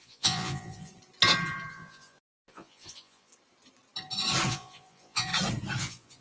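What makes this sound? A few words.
pan stirring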